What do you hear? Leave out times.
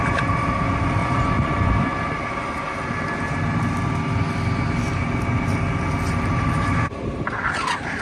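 John Deere 7R 310 tractor's diesel engine running close by.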